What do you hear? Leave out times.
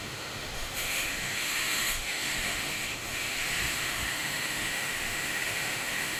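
Corded angle grinder with its disc cutting into the steel frame of a shopping cart: a continuous grinding screech, broken by a few short pauses as the disc comes off the metal and the motor speed dips and rises.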